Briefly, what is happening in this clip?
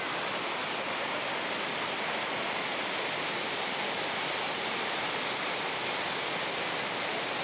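Fukiware Falls, a wide curtain waterfall, pouring heavily over its rock ledge: a loud, steady, unbroken rush of falling water.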